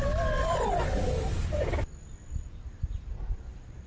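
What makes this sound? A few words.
farm animal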